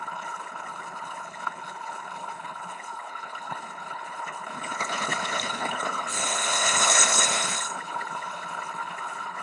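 A scuba diver breathing through a regulator underwater: a breath starts about five seconds in and ends in a louder rush of exhaled bubbles lasting about a second and a half.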